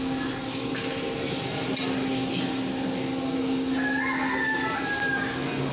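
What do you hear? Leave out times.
A few light clicks and taps as a custard apple is broken open and its halves are set down on a steel plate, over a steady low hum.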